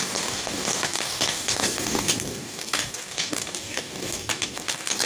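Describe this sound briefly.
Cut leafy branches rustling, crinkling and snapping as they are pulled and gathered up by hand, with many irregular sharp crackles throughout.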